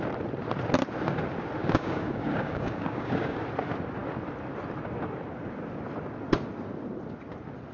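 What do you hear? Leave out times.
Aerial fireworks display.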